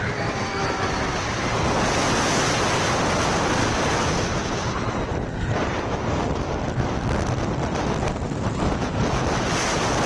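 Heavy wind buffeting the microphone and the rumble of the California Screamin' steel roller coaster train running at speed along its track.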